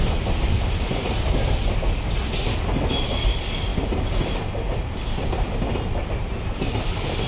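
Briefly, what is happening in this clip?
Freight train rolling past, its steel wheels squealing in a high, wavering screech over a steady low rumble.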